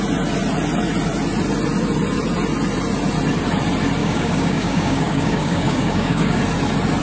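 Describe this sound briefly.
Cosmo 5MU30 under-cabinet range hood's blower fan running steadily: an even rush of air with a low hum under it.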